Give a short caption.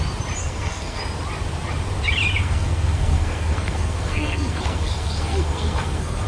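A few short bird calls and brief high chirps at scattered moments.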